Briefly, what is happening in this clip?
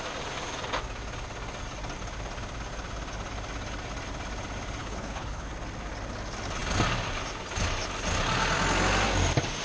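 Mazda T4000 tipper truck's diesel engine running steadily with the PTO engaged, driving the hydraulic hoist that tips the tray.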